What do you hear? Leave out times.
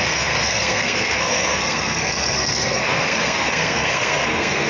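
Steady vehicle engine and traffic noise, a continuous low rumble without revving.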